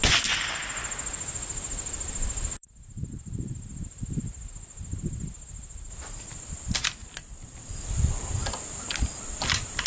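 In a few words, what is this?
rifle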